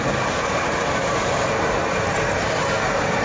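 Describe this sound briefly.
Midland 4F 0-6-0 steam locomotive moving slowly past at close range, its rumble growing steadily louder.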